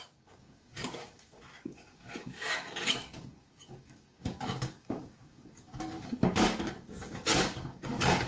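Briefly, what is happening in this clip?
Thin stainless-steel panels of a Lixada folding camping firebox clinking, scraping and clicking together as they are handled and slotted into place, in irregular bursts with a few sharper metal knocks.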